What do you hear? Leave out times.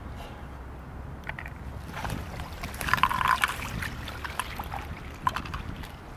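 Water sloshing and splashing in a hole cut in the ice as a bather lowers himself into the icy water.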